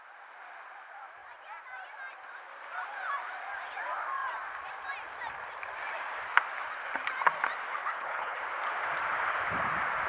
Soundscapes > Urban
Sabado en Praia do Almirante Reis - Madeira, Funchal
Soundscape recording of Rounded Pebble Praia do Almirante Reis - Madeira, Funchal Recorded with a TASCAM DR-40
field-recording, waves, sea, coast, beach, people, madeira